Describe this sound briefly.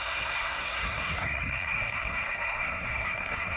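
Radio-controlled toy construction trucks running: a steady mechanical whirr with a high whine that breaks off and resumes several times.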